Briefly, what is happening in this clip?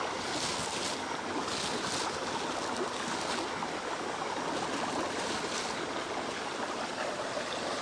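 Shallow rocky stream running and babbling.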